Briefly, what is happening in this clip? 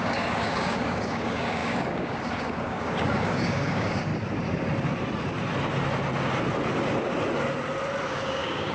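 Classic muscle car engines running as the cars drive by, with a steady exhaust note.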